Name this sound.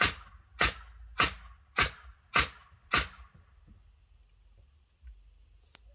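hammer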